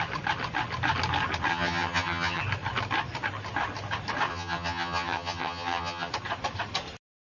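A spoon beating thin batter in a steel bowl: a fast, even run of light clicks against the metal, several a second. It cuts out for about half a second near the end, then a few clicks follow.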